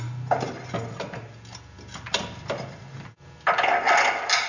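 Metal clunking and scraping as a tubular steel control arm is worked by hand into its frame bracket, with a longer, louder grinding scrape near the end. A steady low hum runs underneath.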